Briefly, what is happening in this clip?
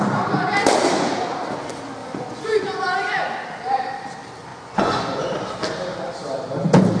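A cricket ball being bowled and played in an indoor net: five sharp knocks of ball on bat, mat or netting, echoing in a large hall.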